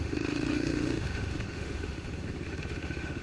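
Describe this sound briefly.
ATV engine running under throttle, its note rising and falling as the rider works the throttle, with knocks and clatter from the machine jolting over the rough trail.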